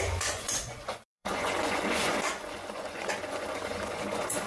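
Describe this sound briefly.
A metal spoon clinking and scraping against a non-stick kadhai as instant noodles are stirred in it.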